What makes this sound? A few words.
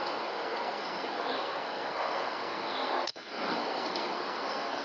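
ambient noise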